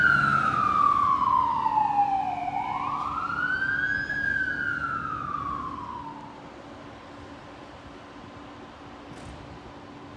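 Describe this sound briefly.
Fire engine responding to a call: its engine rumbles as it pulls out.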